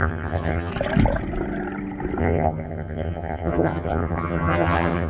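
Muffled underwater sound of water and bubbles gurgling past the submerged camera, with irregular short bubbly glides.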